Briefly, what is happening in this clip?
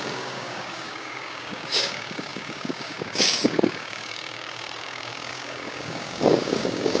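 Tractor engine running as it pulls a plough through rice stubble.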